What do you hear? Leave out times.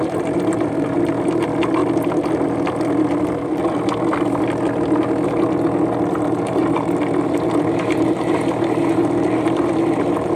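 Small boat engine running steadily at an even speed, with a few faint clicks.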